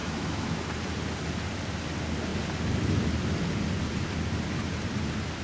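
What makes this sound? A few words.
thunderstorm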